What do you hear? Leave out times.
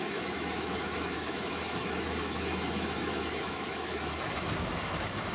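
Cloudburst: heavy rain pouring down steadily.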